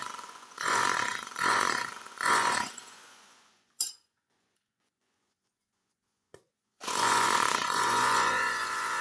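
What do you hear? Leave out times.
Freshly repaired electric hammer drill test-run: four or five short trigger bursts.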